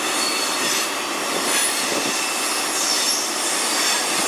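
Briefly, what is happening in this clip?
Passenger train's wheels flange-squealing on the curved platform track: a steady high-pitched squeal in several tones, over the running noise of the moving train.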